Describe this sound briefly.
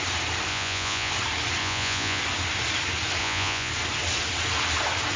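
Chunks of meat frying in hot cottonseed oil in a large plov kazan.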